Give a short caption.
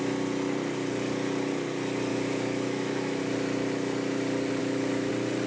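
Frontier portable band sawmill running steadily, its engine holding a constant pitch as the band blade cuts through a white oak log.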